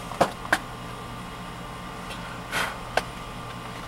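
Three sharp clicks in quick succession about half a second in, a short scuff near the middle and one more click just after, over a steady hum in an SUV's cabin: small handling noises around a plastic centre console.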